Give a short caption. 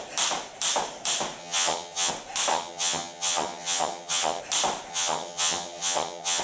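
Jump rope skipping on a wooden floor.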